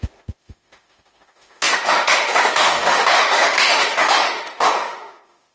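A few scattered claps, then a small audience applauding for about three and a half seconds, dying away near the end.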